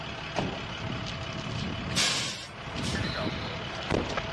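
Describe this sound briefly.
Hi-rail crane truck's diesel engine running steadily at idle.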